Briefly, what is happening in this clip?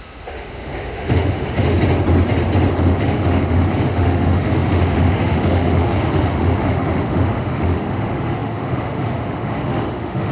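Hankyu electric commuter trains crossing a steel girder railway bridge.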